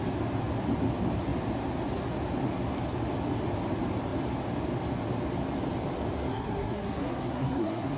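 Sydney Trains Tangara electric train running at speed, heard from inside the passenger carriage: a steady rumble of wheels on track with the train's running noise.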